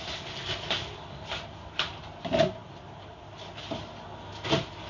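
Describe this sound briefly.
Kitchen clatter.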